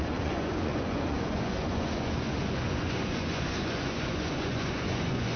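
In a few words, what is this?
freight train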